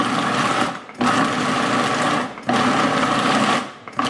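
Food processor motor pulsed on and off four times, each run about a second long, chopping and mixing a thick mixture of beans, vegetables, oats and breadcrumbs.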